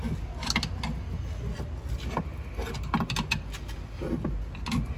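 Scattered knocks and clicks of a sterndrive cover being worked loose by hand from a Volvo Penta sterndrive leg, over a low steady rumble.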